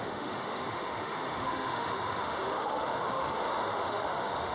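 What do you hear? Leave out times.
Jet engines of a Super Air Jet Airbus A320 spooling up for takeoff on a wet runway: a steady roar.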